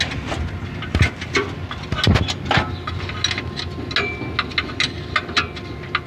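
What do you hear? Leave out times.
Scattered metallic clinks and knocks of hand tools and bolts at the transmission bell housing under the van.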